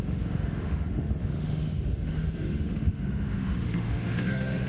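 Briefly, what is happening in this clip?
Dirt bike engines running.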